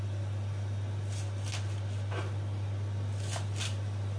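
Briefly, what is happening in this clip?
A steady low hum, with scattered faint clicks and light taps at irregular moments.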